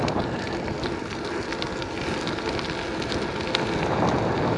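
Strong wind buffeting the microphone of a camera on a BMX being ridden along a paved bike lane: a steady rushing noise, with the tyres' rumble on the asphalt underneath.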